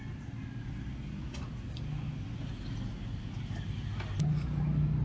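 Low engine rumble of a vehicle, swelling louder near the end, with a few light clicks.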